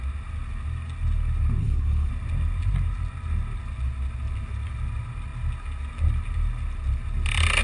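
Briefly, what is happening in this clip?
Low, muffled rumble of water moving against a GoPro's waterproof housing as it hangs underwater.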